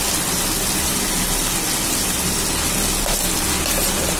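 Chicken pieces frying in oil in a kadai, a steady sizzle, with a couple of light clicks a little past three seconds in.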